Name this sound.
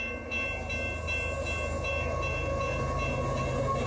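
freight train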